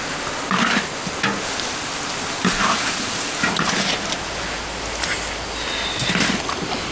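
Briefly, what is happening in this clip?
Catfish and mushrooms sizzling loudly in a hot metal wok, with a wooden spatula scraping and stirring through them.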